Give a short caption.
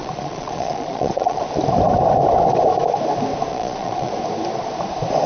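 Scuba diver's regulator breathing underwater: a faint hissing inhale.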